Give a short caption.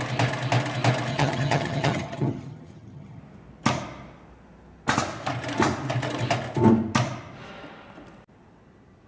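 Hightex 204-370 heavy-duty twin-needle sewing machine stitching leather upholstery in short runs of even, rapid knocking.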